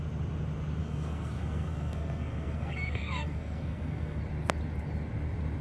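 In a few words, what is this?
gull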